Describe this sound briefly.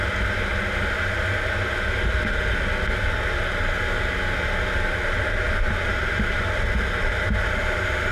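Caterpillar 140M Series 2 motor grader's diesel engine running steadily under working load, heard from inside the cab, with a deep rumble and occasional knocks.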